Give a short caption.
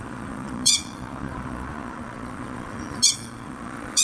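Grey-headed lapwing giving short, shrill calls.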